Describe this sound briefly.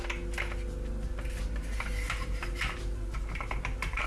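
Hard plastic clicking and tapping as a model kit's display base plate is pressed down onto its plastic standoff pegs: a string of light, irregular clicks.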